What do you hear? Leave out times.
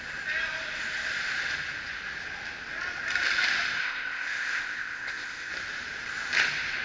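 Ice skate blades scraping and carving on rink ice in hissing swells.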